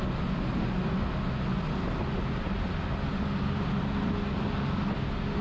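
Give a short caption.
Benelli TRK 502X's parallel-twin engine running steadily at a constant cruise, heard from the rider's seat together with road noise inside a road tunnel.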